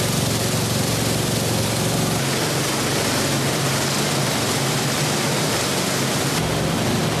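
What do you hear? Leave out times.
Industrial shredder running steadily as it grinds baled aluminium cans down to flakes: a constant low motor hum under a loud, noisy grinding.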